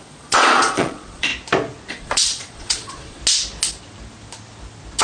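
Homemade syringe 'minigun' firing: ethyl alcohol vapour in the syringe barrels ignited by piezo lighter sparks, shooting out syringe-tip bullets as a series of sharp pops. There are about ten shots in under five seconds, the loudest about half a second in and near the end.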